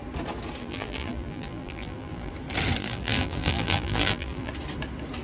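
Plastic model-kit parts trees (chrome-plated sprues) being handled and laid on a cutting mat: light plastic clicks and rattles, with a busier, louder run of clicking and rustle about two and a half to four seconds in.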